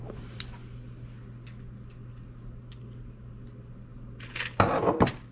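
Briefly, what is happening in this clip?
Light clicks and handling noises of small parts over a steady low hum.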